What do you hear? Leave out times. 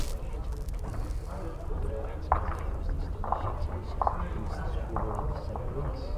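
Indoor bowls hall ambience.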